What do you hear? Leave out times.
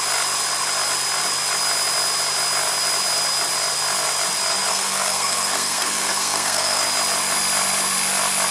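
Electric jigsaw running steadily with a high motor whine.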